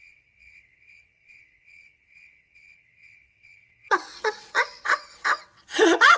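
Cricket chirping, a faint, even high chirp repeating about two and a half times a second, which stops abruptly about four seconds in as loud, choppy vocal sounds break in.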